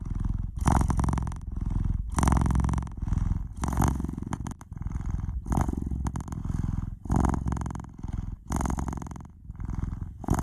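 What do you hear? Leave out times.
Domestic cat purring close to the microphone: a noisy, continuous purr that swells and dips in even pulses with each breath in and out.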